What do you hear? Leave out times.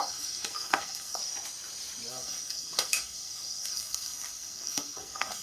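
Steady high chirring of night insects with a regular pulse, under several sharp clinks and scrapes of spoons against plates as food is dished out.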